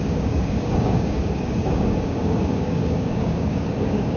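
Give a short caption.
Cabin noise of a Putrajaya Line MRT train pulling away from a station: a steady rumble of wheels and running gear, with faint steady tones over it, heard from inside the car.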